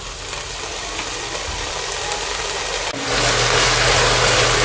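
Sliced onions sizzling in hot oil in a pot as they start to fry. The sizzle slowly builds and turns louder about three seconds in, where a low steady hum joins it.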